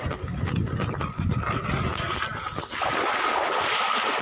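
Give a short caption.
Mountain bike rolling over gravel with scattered clicks and rattles.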